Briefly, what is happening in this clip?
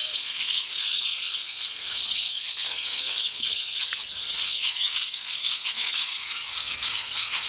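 A large flock of rainbow lorikeets screeching without pause while they feed, many shrill voices overlapping into one high, steady chatter.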